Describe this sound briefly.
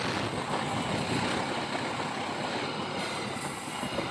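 Passenger train approaching and passing: the diesel locomotive's engine drone grows louder.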